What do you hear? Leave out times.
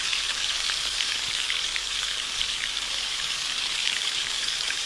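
Battered trout strips deep-frying in hot oil in a pan: a steady sizzle with a dense patter of small crackles.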